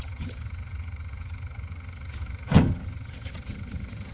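Steady high-pitched chorus of frogs calling across the swamp, broken once, a little over halfway through, by a single loud thump.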